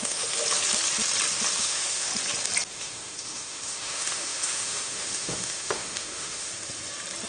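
Sliced onions sizzling as they drop into hot oil in a metal kadai, loudest for the first three seconds and then settling to a softer fry, while a spatula stirs them with a few knocks against the pan.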